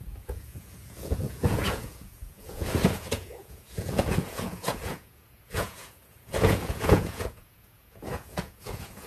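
Cats pawing and shifting against a collapsible fabric cat tunnel and a sisal scratching mat: irregular rustles and scuffs in several short clusters with quiet gaps between.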